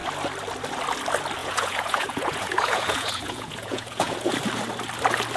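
Muddy water splashing and sloshing in a steady, irregular stream of small splashes as a seine net is gathered and hauled by hand through shallow pond water.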